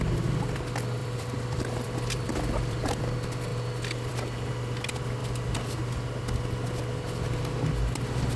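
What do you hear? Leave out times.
Scattered light clicks, taps and scratches of hands and a thin metal tool handling an LCD TV panel and its frame.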